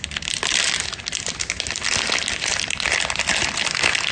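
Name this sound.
soap wrapper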